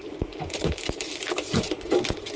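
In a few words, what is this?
plastic packaging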